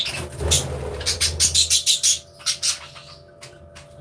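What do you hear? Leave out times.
A flock of budgerigars chattering.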